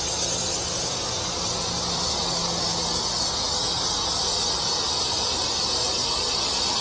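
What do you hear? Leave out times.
Steady, unbroken high-pitched drone of insects calling in the weeds, with a low rumble underneath.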